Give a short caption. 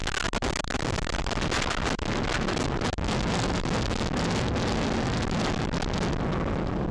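Car travelling at highway speed: steady road and wind rumble picked up by a dashcam inside the car.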